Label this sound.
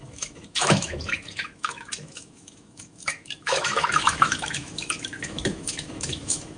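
water splashing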